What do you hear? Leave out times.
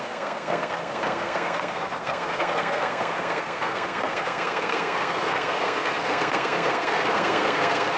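Downpour drumming on a car's roof and windows, heard from inside the cabin: a steady, dense patter of drops.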